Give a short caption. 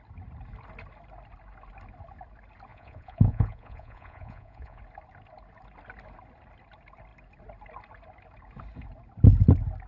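Kayak being paddled on calm water: a steady soft wash of water with several dull, low thumps.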